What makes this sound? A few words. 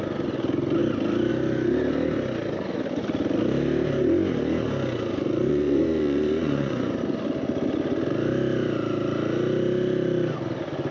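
motorcycle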